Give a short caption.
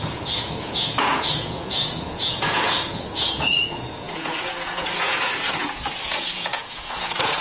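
Metal bread tins clattering and scraping on the floor of a wood-fired oven as baked loaves are pulled out with a long peel and gloved hands.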